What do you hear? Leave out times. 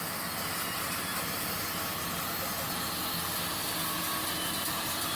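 New Holland TC5.30 combine harvester running steadily under load while harvesting, its engine and threshing machinery making a loud, even drone.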